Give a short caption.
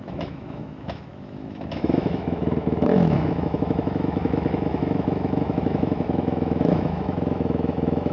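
Motocross bike engine, heard from the rider's helmet.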